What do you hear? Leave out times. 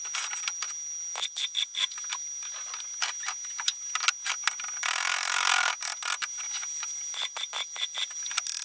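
Welding on a steel exhaust manifold collector.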